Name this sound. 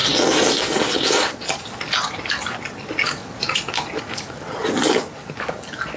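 slurping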